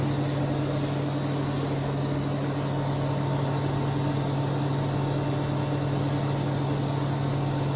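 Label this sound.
machine hum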